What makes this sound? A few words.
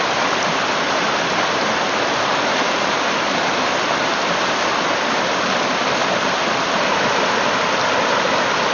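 river rapids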